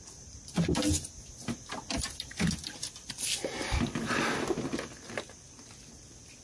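Small fish and its hooked lure being handled while it is unhooked: faint scattered clicks and rattles, with a longer rustling stretch about three and a half seconds in.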